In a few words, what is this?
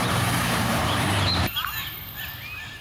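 birds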